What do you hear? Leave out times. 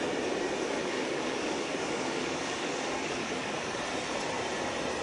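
A freight train passing.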